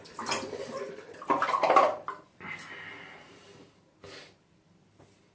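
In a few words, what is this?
sink water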